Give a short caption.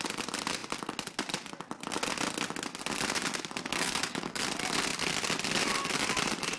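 Ground fountain firework spraying sparks.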